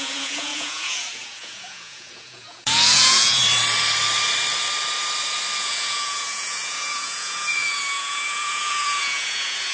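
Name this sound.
trim router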